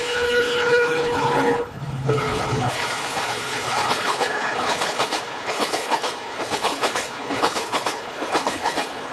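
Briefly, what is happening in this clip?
Train sounds.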